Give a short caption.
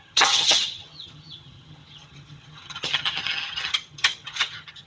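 Backyard chickens clucking.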